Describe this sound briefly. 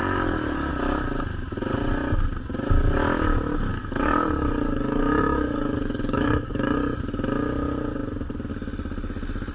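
Enduro motorcycle engine revving up and down repeatedly.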